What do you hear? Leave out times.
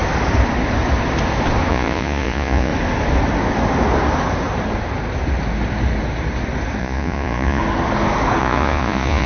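Steady outdoor background noise with a low rumble.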